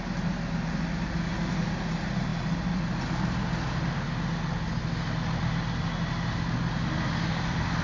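Diesel engines of heavy construction machinery running steadily, a continuous low hum.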